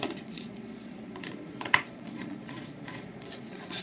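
Small hand screwdriver working the screws of a hard drive's circuit board and casing: a scatter of light metallic clicks and ticks, with one sharper click about two seconds in.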